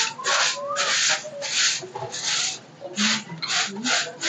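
Soft grass broom (phool jhadu) sweeping an earthen floor: a run of quick swishing strokes, about two a second.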